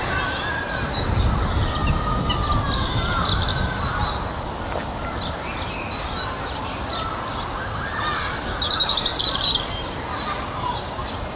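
Small birds chirping and warbling on and off, over a low rumble of wind on the microphone that is strongest about one and a half seconds in.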